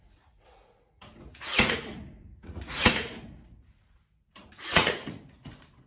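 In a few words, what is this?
hammer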